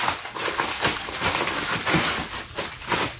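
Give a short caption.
Rustling and crinkling of packaging being handled and opened: a paper sleeve and a bubble-wrap pouch, with two short pauses.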